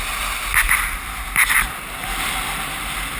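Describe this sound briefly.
Skis sliding and carving over packed snow, a steady rushing hiss with wind buffeting the microphone.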